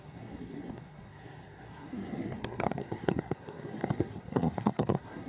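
Handling noise from a camcorder sealed in a waterproof bag: the bag rustling and rubbing against the microphone over a low hum, then a dense run of sharp crackles and clicks from about one and a half seconds in.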